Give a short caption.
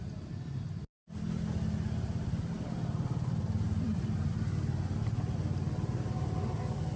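A steady low outdoor rumble.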